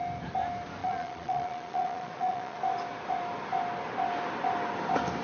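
Japanese railway level-crossing warning bell ringing steadily, about two dings a second, while the barrier arms lower, the signal that a train is approaching. A single sharp knock sounds about four and a half seconds in.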